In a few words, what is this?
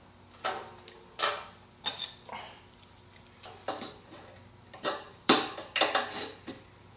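wrench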